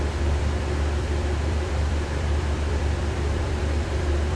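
A steady low hum with a faint hiss above it, unchanging throughout.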